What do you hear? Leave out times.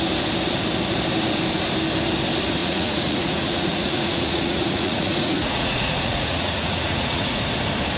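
Jet aircraft noise: a steady high whine over a broad rushing rumble.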